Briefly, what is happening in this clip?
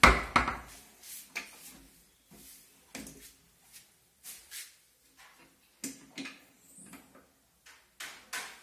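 Knocks, clicks and rattles of a kitchen corner cabinet's swing-out kidney-shaped shelf unit and its door being handled.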